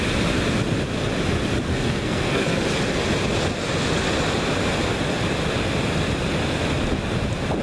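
Heavy surf breaking and washing over a rocky reef, a continuous loud rushing of foaming water with wind on the microphone. It cuts off suddenly near the end.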